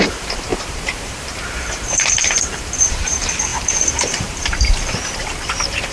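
Small birds twittering faintly in the background, over scattered rustles and clicks from small dogs moving through grass.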